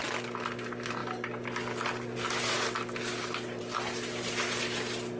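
Rice paper crinkling and rustling in irregular bursts as it is folded by hand around bell pepper strips and lettuce; the sheet is still stiff because it was soaked in water that was too cold. A steady low hum runs underneath.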